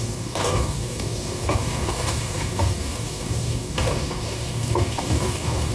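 Chopped bottle gourd pieces going into a pressure cooker of chana dal and masala cooking on the stove: a low, steady sizzle with a few soft clicks and knocks as pieces land and touch the pot and ladle.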